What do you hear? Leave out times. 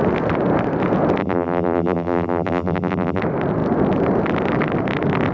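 Bicycle ride through rain-soaked city traffic: a steady hiss of wet road and passing cars, peppered with sharp ticks of raindrops hitting the camera.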